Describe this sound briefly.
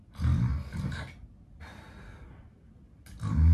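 A man snoring loudly in a deliberately exaggerated, faked way.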